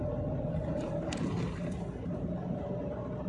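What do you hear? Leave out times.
Steady rumble of a car's engine and tyres heard from inside the cabin.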